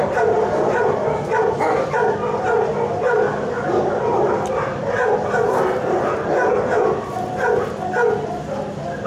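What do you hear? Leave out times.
Many shelter dogs barking at once in a kennel block, a dense and unbroken run of overlapping barks.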